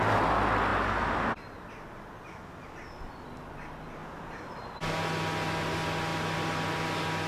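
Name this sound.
car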